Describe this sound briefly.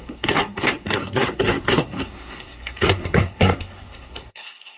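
Spoon and glass clinks and knocks as vanilla ice cream is scooped into a glass blender jar and the jar is set onto its base.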